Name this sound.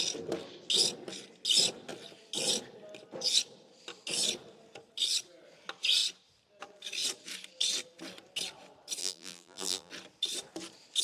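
hand tool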